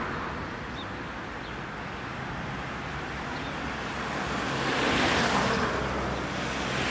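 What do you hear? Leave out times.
Street ambience: cars pass by.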